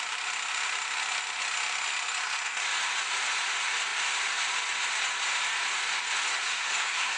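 6 mm end mill on a milling machine at 1800 RPM cutting a keyway into a 4340 chromoly steel billet: a loud, steady cutting noise.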